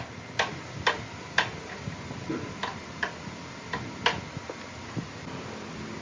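Sharp clicks of metal parts and tools during hand work on a small generator engine: four about half a second apart, then four more at uneven spacing.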